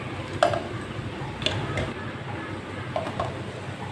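About four light clicks and taps of a metal spatula against the frying pan and plate as fried sandwiches are lifted out onto the plate, the last two close together, over a faint steady hiss.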